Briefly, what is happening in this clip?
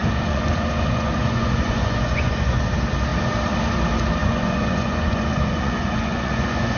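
Flatbed tow truck at work.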